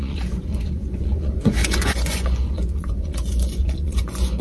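A person chewing fast food, with soft crunches and a few quiet crackles from handling the food and its paper wrapping.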